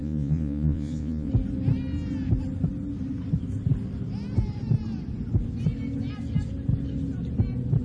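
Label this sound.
soundtrack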